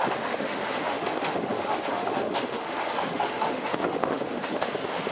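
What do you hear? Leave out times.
Passenger train running along the track, heard from an open carriage window: a steady rumble of wheels on rail with irregular sharp clacks over the rail joints.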